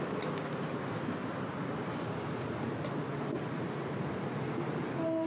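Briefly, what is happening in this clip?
Pleaser BEYOND-2020 10-inch platform heel boots stepping on a concrete walkway: sparse, irregular heel clicks over a steady outdoor background noise.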